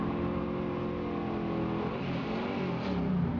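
A 1969 Chevrolet Camaro accelerating hard up the street and past, its engine note held high, dipping and climbing again about two seconds in, then falling away near the end.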